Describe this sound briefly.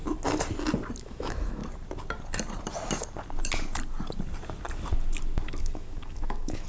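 Two people chewing and crunching food close to clip-on microphones: a steady run of wet mouth sounds and many short, sharp crunches and clicks.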